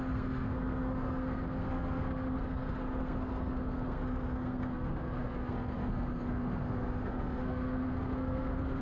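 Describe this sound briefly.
Yamaha FZ6 inline-four engine running at steady highway cruising speed.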